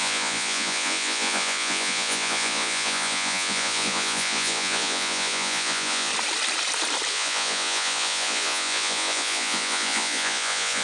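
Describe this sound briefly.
Water running down a wet rock face and into a shallow pool below.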